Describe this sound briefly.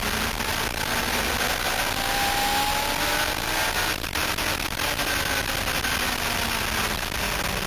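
Sport motorcycle engine at speed on a race track, heard through an onboard camera under heavy wind rush; its note rises and falls with the throttle through the corners.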